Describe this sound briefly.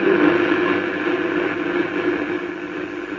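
Grundig 2140 valve radio receiving a station through its speaker, the sound fading down as the dial is turned, the set working again after its oscillator coil repair.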